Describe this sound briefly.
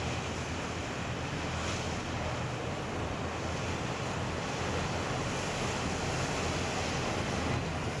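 Steady low drone of a ferry's engines under a constant rush of wind on the microphone and water.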